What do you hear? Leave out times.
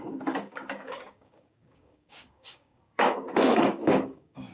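Hart plastic folding workbench being collapsed: scattered plastic clicks and knocks as its frame and metal legs fold.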